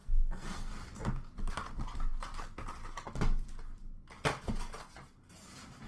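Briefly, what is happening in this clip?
A cardboard hobby box of hockey cards and its wrapped packs being handled on a counter: irregular clicks and knocks with short rustles.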